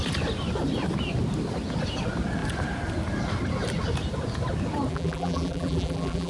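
Chickens clucking faintly.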